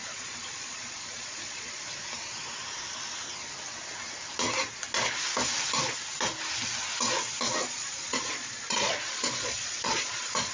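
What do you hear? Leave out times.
Meat, garlic and onion frying in a pan with a steady sizzle, while a spatula stirs and knocks against the pan.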